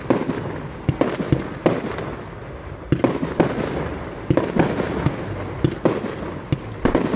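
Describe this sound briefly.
Fireworks display.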